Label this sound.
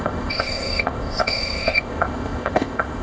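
turn indicator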